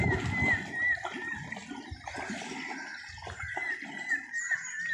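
Water sloshing and lapping faintly around a small wooden canoe, while a bird gives short repeated chirps in clusters in the background.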